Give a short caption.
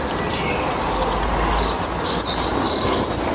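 Small songbirds chirping and singing in short bursts over a steady outdoor background hiss.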